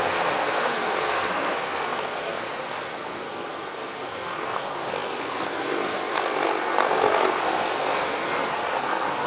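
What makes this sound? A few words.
helicopter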